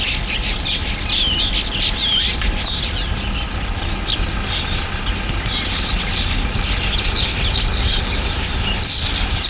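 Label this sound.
birds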